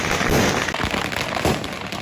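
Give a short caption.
Firecrackers packed inside a burning Ravan effigy going off.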